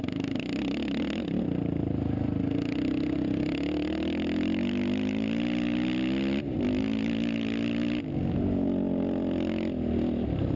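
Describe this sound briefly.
450cc sport quad's single-cylinder four-stroke engine idling and being revved over and over.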